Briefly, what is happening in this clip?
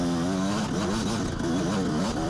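Enduro motorcycle engine heard close up from the rider's helmet, its pitch rising and falling over and over as the throttle is opened and eased.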